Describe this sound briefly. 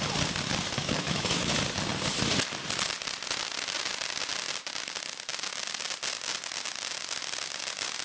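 Multi-effect firework fountain ('San Francisco', 15 steps) spraying sparks: a loud, steady hiss dense with crackling pops.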